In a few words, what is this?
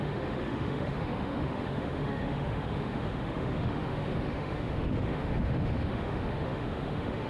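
airplane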